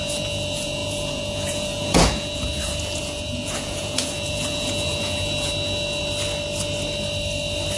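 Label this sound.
glass dish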